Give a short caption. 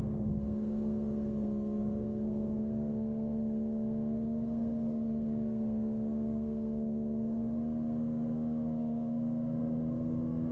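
Mercury 50 hp outboard motor running hard at speed.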